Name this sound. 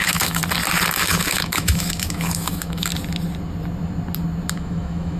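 plastic packaging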